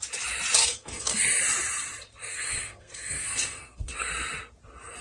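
A person breathing heavily close to the microphone: a run of noisy, hissing breaths in and out, roughly one a second.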